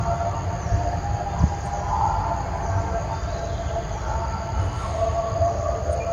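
Forest ambience: a faint, steady drone of insects over a low rumble, with one short knock about one and a half seconds in.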